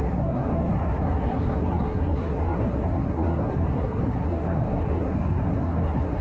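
Steady low outdoor rumble with a faint hum in it. A bird chirps faintly in two short runs of notes, about one and a half seconds in and again near the end.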